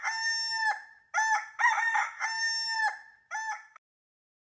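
Rooster crowing: the tail of one cock-a-doodle-doo, then a second full crow, each a few short notes rising into a long held note, and a short call about three and a half seconds in. It stops before the end.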